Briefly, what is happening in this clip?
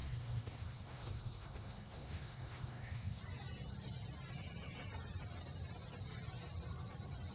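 Steady, high-pitched chorus of insects shrilling without a break, over a low rumble.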